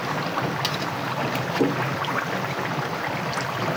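Batter-coated banana fritters frying in hot oil in a wok: a steady sizzle with a couple of sharp pops.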